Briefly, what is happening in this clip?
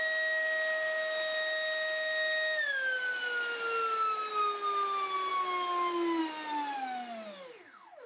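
Schubeler DS-30 70 mm three-bladed carbon-fibre ducted fan, driven by a Mega 1615 motor and installed in a foam F-15 model, spooling up and down.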